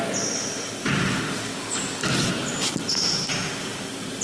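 Basketball thudding on a hardwood gym floor a few times, the sharpest and loudest bounce about three seconds in, with short high squeaks of sneakers on the court in between.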